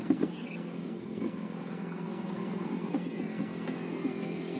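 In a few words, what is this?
electrofishing unit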